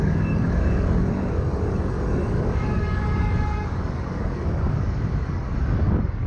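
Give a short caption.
Dense city motor traffic heard from a moving scooter: a steady low rumble of engines and road noise, with three short car-horn toots.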